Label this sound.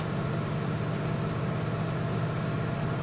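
hum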